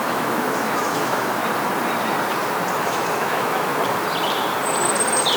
Parkhurst Road, London - Out on the Street
Late afternoon recording, sun is setting. Standing awkwardly on the street with a recorder + microphone. Shotgun mic, blimp. People seemed to be avoiding me when they sit my equipment by crossing the street.